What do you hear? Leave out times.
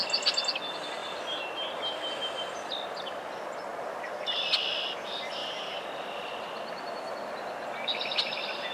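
Small birds calling off and on.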